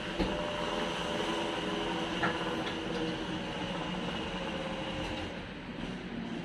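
Steady mechanical hum, with two light clicks about a half and two and a half seconds in.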